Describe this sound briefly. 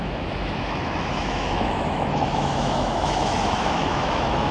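Highway traffic passing.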